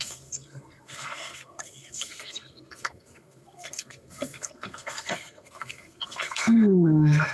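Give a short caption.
Scattered clicks, taps and rustles of paper and craft tools being handled on a work table, with a few sharper clicks. Brief voice sounds come in between.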